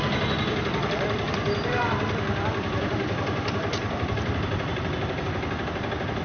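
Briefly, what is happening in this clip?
People's voices talking in the background over a steady low engine-like hum.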